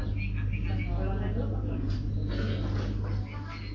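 Indistinct chatter of several customers talking at once in a crowded shop, heard through a security camera's microphone, with a steady low hum underneath that eases a little near the end.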